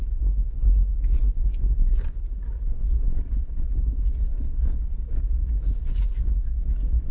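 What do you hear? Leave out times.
A vehicle driving: a steady low rumble with frequent knocks and rattles.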